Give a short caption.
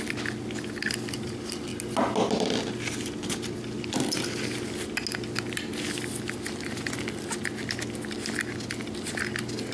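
Small metal clicks and scrapes of a nipple wrench working the percussion nipples on a cap-and-ball revolver's cylinder, with nitrile gloves rubbing. A handful of louder handling knocks stand out, over a steady low hum.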